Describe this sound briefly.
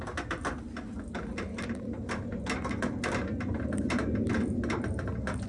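Irregular light clicking and tapping from a gloved hand working the tap valve on a can of refrigerant and its charging-hose fitting, over a steady low hum.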